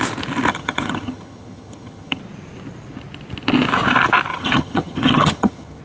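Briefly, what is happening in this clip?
Footsteps crunching and scraping on stony, gravelly ground.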